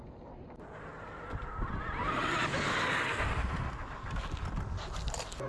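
Wind buffeting the microphone as a low rumble that swells about one and a half seconds in.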